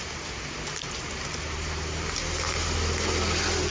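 A low hum swells over the last few seconds. Over it come a few faint clicks and crinkles as a cutter slits the plastic wrap on a coil of speaker cable.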